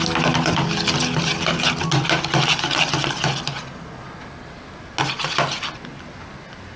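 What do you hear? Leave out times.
Wire whisk beating thin tempura batter in a ceramic bowl.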